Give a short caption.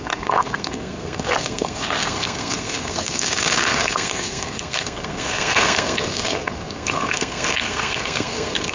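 Bare hands digging into wet mud and soil, with irregular squelches, crunches and small cracks as clods are broken and scooped.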